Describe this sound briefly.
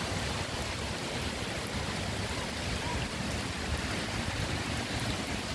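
Steady rain falling on wet grass and a flooded paved path.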